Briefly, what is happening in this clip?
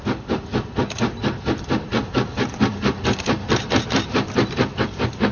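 LMS Stanier Class 8F 2-8-0 steam locomotive working a heavy freight, its exhaust beating in a steady rhythm that grows steadily louder as it approaches.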